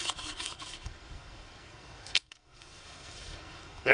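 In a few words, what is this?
stick and voice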